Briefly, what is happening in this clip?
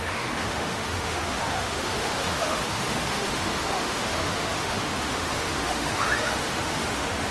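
Steady rush of shallow river water spilling over a flat rock ledge and running across a stony bed.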